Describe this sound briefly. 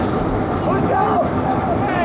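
Field sounds of a lacrosse game.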